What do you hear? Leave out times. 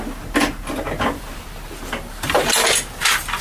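Steel bar clamps being set across the top of a freshly glued wooden beehive box and tightened: scattered clicks and knocks of metal clamp parts against wood and each other, with three louder knocks spread through it.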